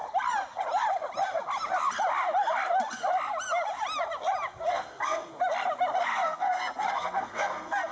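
A dense chorus of many animals calling at once: short, overlapping calls that rise and fall in pitch, several a second.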